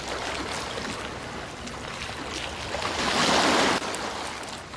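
Water splashing and running, growing louder for about a second past the middle and then cutting off abruptly.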